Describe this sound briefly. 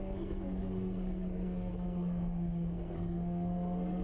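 Honda S2000 (AP1) 2.0-litre four-cylinder engine heard from inside the cabin while lapping a race track. The engine note rises and falls with throttle and speed through the corners.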